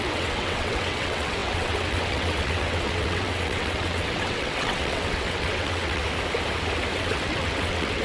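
Steady rush of a shallow creek, with light water sloshing as a dog paddles and wades in it. A single brief tap about halfway through.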